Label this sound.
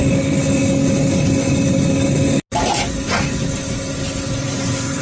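wok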